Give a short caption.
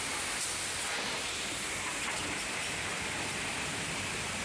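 YOUNGSUN ZX-30T drop-down wrap-around case packer running: a loud, steady mechanical din of the machine and its conveyors, with faint clacks now and then.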